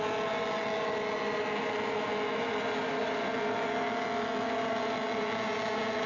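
Outboard racing hydroplanes running flat out, their outboard engines making a loud, steady whine that holds its pitch.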